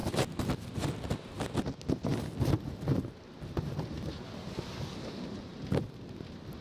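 Heavy rain beating on the glass in front of the camera: a dense patter of sharp drop hits over a rushing hiss. It eases to a steadier hiss about halfway through, and a few heavier hits come near the end.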